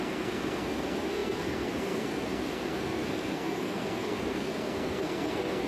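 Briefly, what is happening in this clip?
R62A subway train on the 1 line pulling out of an underground station.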